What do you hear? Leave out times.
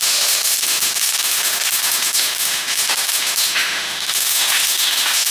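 A rubbish fire crackling as it burns, with irregular sharp snaps and pops over a steady high hiss.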